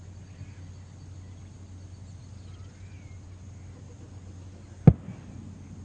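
Outdoor ambience: a low steady hum, a thin high steady tone and a few faint short chirps. A single sharp, loud knock comes about four and a half seconds in.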